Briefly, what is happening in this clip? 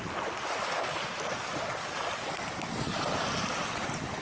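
Small waves lapping on a sandy shore, with wind rumbling on the microphone.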